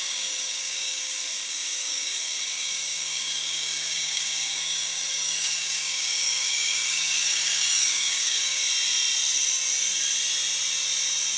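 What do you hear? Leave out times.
Toy remote-control helicopter's small electric motors and rotors running in flight: a steady high-pitched whine that drifts slowly up and down in pitch.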